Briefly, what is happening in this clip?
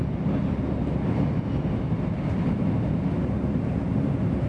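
Steady running noise of a Tohoku Shinkansen E2 series train at speed, heard inside the passenger car: an even, deep rumble.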